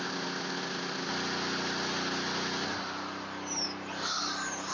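Stick-welding arc crackling and hissing, with the PK160A inverter welding generator's engine running steadily under the welding load. About three seconds in the arc stops and the engine's note drops. A few short, high-pitched sounds follow near the end.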